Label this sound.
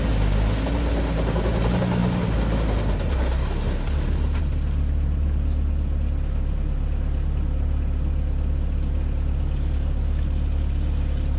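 vehicle engine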